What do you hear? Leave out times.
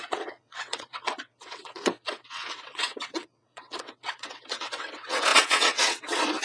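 Latex twisting balloons rubbing against each other as they are twisted and wrapped by hand, in many short, irregular strokes. The yellow balloons have lost most of their powder, so the latex grips and drags.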